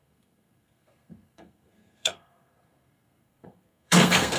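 A few light clicks, then about four seconds in a sudden loud clatter as the arm of a homemade vertical centrifugal casting machine is released and spins up. It runs shaky and off balance because no mold is loaded.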